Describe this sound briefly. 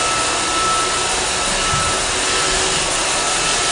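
Steady whirring hum of a small appliance motor, with a few soft knocks.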